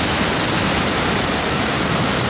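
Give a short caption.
Falcon 9's first-stage Merlin 1D engines running just after liftoff as the rocket climbs off the pad.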